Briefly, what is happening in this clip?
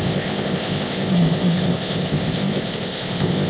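A heavy fall of large hailstones striking roofs, ground and a tarpaulin, a steady, dense clatter with no break.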